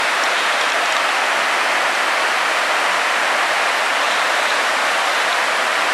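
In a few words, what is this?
stream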